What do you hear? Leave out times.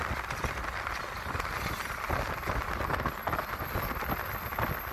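Steady rushing wind and road noise from a moving car, mixed with the low rumble of a passenger train running alongside.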